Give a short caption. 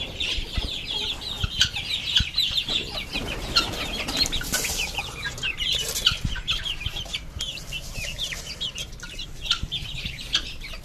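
Young chickens clucking and peeping rapidly as they crowd a feeder while it is being filled, with wings flapping among them.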